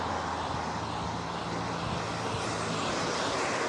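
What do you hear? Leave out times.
A car going past on the road alongside.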